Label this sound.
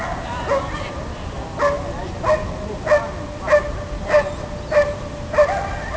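dog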